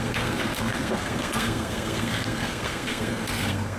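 Pork and udon noodles sizzling on a 6 mm thick iron griddle while metal turners stir and toss them. A steady frying hiss runs under short clicks and scrapes of the utensils on the iron plate.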